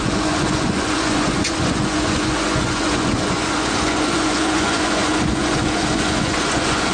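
Suzuki outboard motor running steadily, pushing a small boat through calm water, with the wake churning behind the stern. A steady low hum sits under the water and motor noise.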